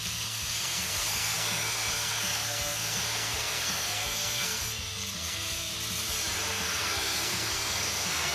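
Angle grinder with a cut-off disc cutting through 12 mm steel round bar: a loud, steady grinding hiss that eases briefly about halfway through, then carries on.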